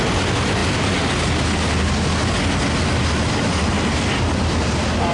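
Double-stack container well cars of a CSX intermodal freight train rolling past, a steady loud noise of wheels running on the rails.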